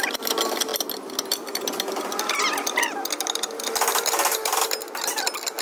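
Fast, even mechanical clicking of a hand tool turning the rear brake caliper bolts.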